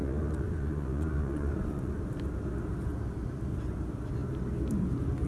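Steady low outdoor rumble, with a few faint soft clicks of a cat chewing on a dead rat now and then.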